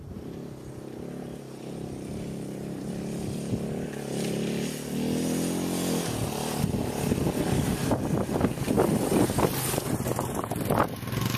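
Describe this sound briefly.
Dirt bike engine approaching.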